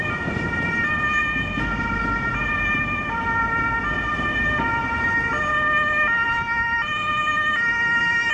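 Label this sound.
ambulance siren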